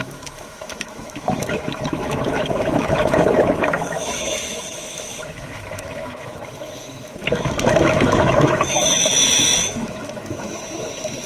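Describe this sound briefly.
Scuba diver breathing through a regulator underwater.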